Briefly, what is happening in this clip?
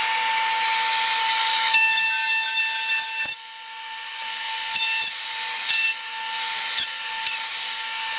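Makita compact trim router in a mini router table switched on, snapping up to speed and running with a steady high whine.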